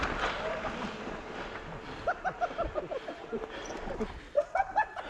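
Mountain bike riding on a dirt trail: tyre and frame rattle noise with wind on the microphone. About two seconds in, and again near the end, come runs of short, falling, squeaky chirps.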